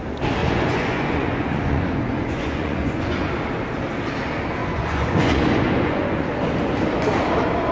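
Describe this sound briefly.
Ice rink game sound: spectators in the stands talking and calling out over a steady hall hum, with a few sharp knocks of sticks and puck on the ice.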